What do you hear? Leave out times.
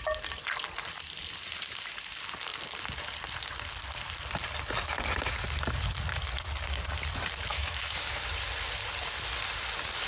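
Meat frying in smoking-hot fat in a pan over a wood fire.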